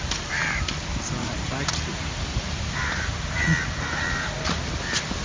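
Outdoor ambience: a steady low rumble with a few short, harsh bird calls, crow-like caws, about half a second in and again two and a half to four seconds in.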